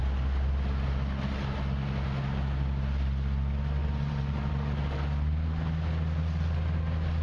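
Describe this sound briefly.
Outboard motor of a rigid-inflatable coach boat running at steady speed.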